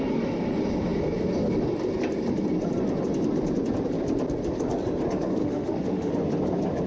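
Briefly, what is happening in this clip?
Bolliger & Mabillard wing coaster train being hauled up the chain lift hill: a steady mechanical rumble of the lift chain with rapid, continuous clicking of the anti-rollback ratchet.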